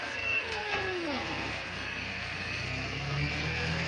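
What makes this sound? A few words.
engine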